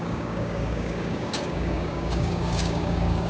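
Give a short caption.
2022 Trane XR14 3.5-ton heat pump outdoor unit running, its condenser fan and scroll compressor humming steadily, with a few light clicks.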